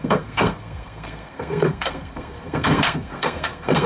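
A broken wooden drawer in a chest of drawers knocking and clunking as it is shoved and worked by hand: a series of sharp wooden knocks.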